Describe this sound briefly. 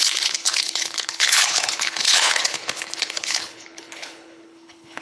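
Glossy hockey trading cards being handled and shuffled by hand.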